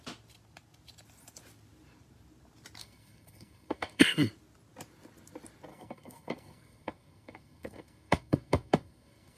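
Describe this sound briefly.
Basketball trading cards being handled and set down on a table.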